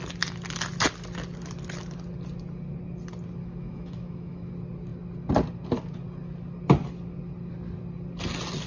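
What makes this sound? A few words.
card pack wrapper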